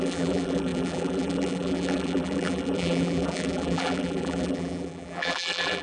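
Steady low workshop hum with a single sharp click, then near the end a wrapped steel motorcycle rim dropped onto a pile of other rims, clattering briefly with a short metallic ring.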